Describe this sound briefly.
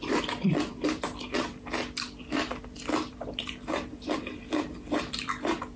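Close-up chewing of a mouthful of shredded green papaya salad with fresh raw chickweed.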